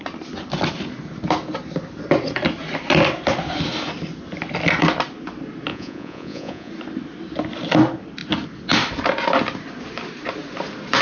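Hard plastic clicks and knocks of the Hollyland Lark M1's small transmitters being handled and set into their charging case, with the case lid closing. The clicks come irregularly, several sharper ones standing out.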